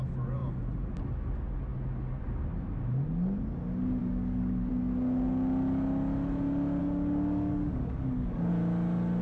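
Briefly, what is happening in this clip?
Supercharged 2007 Ford Mustang GT's 4.6-litre V8 under way.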